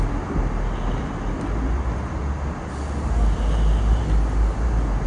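Steady low outdoor rumble with a hiss of noise over it, loudest in the deep bass and swelling and easing.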